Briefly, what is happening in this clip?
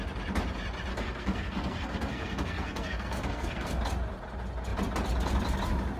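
Caterpillar 3406A inline-six diesel in a 1979 Peterbilt 359 being started after sitting ten years.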